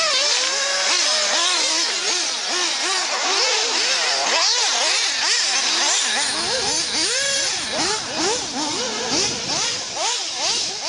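Several electric radio-controlled off-road buggies racing on a dirt track, their motors whining up and down in pitch with each burst of throttle and overlapping one another.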